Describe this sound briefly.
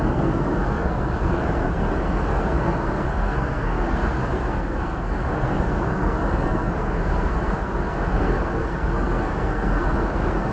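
Steady road noise of a car driving along: a low rumble of tyres and engine.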